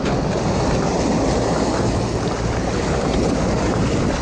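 Small waves washing and breaking over a pebble-and-rock shore, with wind buffeting the microphone.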